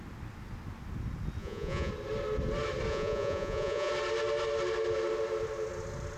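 East Broad Top 2-8-2 No.15's chime steam whistle sounding one long blast, a chord of several notes that comes in about one and a half seconds in, swells, and eases off near the end, over a low rumble.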